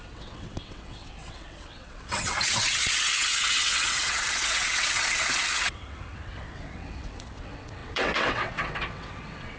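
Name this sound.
water tap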